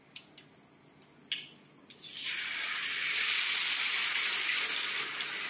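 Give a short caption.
Battered chicken pieces frying in hot oil in a wok, a loud sizzling hiss.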